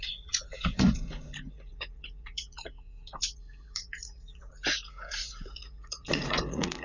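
Close-miked chewing and lip smacking of food eaten by hand, with a sharp knock about half a second in and denser, wetter chewing in the last two seconds.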